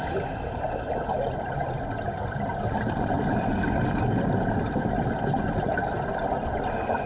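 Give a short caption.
Scuba diver breathing through a regulator underwater.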